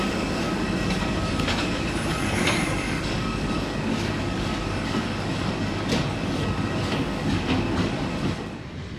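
Airbus A320 cabin noise while taxiing after landing: a steady low rumble with a thin steady whine above it, broken by irregular knocks and rattles. The rumble drops away near the end.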